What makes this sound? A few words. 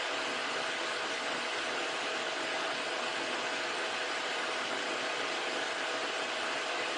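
fan noise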